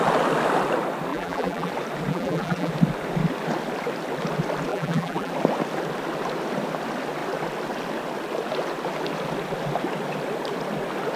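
River current rushing steadily over a choppy riffle, with a couple of faint clicks.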